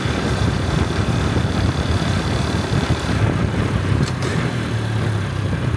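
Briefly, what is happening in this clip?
Honda Cub 125 motorcycle's single-cylinder engine running under way.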